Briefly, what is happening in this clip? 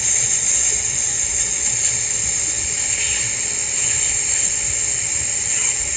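TIG welding arc on stainless steel, a steady even hiss, as 308L filler rod is dabbed into a T-joint fillet weld at 136 amps.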